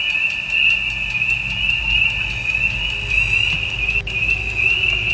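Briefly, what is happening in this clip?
Film soundtrack: a loud, high warbling tone held throughout, over a low rumble.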